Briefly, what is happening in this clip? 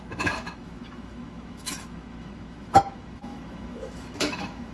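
Metal pots, a frying pan and lids clanking against each other and the wire dishwasher rack as they are shifted to make room: a series of separate knocks.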